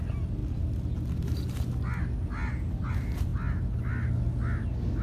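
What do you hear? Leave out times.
Myna caught in a shikra's grip, squawking in distress.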